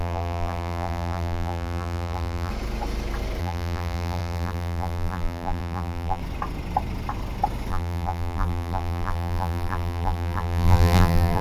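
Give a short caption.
Scania R450 truck's 13-litre inline-six diesel idling, heard from inside the cab, with the hazard-light flasher ticking regularly.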